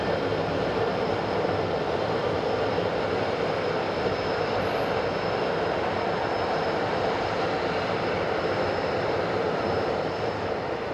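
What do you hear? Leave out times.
Four Avco Lycoming ALF 502 turbofan engines of a BAe 146-200 running at taxi power: a steady rushing hum with a thin, high-pitched whine held above it.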